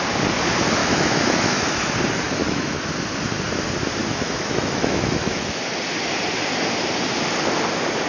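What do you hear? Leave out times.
Ocean surf washing onto a sandy beach, with gusts of wind buffeting the microphone.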